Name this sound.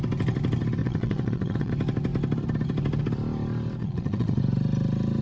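motorcycle engine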